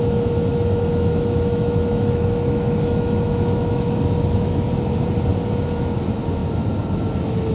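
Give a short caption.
Cabin noise of an Airbus A320 on final approach: a steady rush of engines and airflow with a steady engine tone that drops slightly in pitch as the thrust comes back for landing.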